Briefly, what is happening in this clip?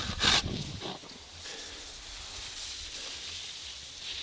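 Skis scraping and chattering over hard, icy snow, with wind buffeting the microphone.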